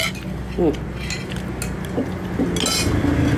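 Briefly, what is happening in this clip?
Spoons clinking and scraping on plates as several people eat, in scattered sharp clinks.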